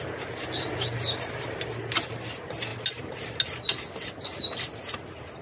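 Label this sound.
birds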